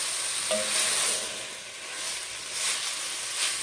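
Ground beef sizzling in a stone-coated wok while a wooden spatula stirs and turns it, with a few scraping strokes. The meat is frying until the juices it released cook off.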